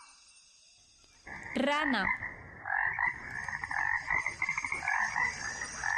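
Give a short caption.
Frogs croaking.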